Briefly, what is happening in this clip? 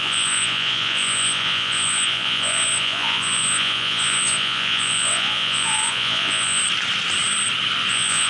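Steady buzzing insect chorus in tropical forest.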